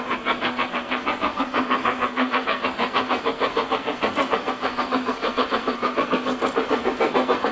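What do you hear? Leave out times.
Steam locomotive working hard, its exhaust beats coming in a quick, steady rhythm and growing steadily louder as it approaches.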